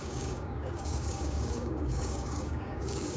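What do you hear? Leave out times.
Inoue Tosuke kamisori straight razor scraping through lathered stubble on the jaw.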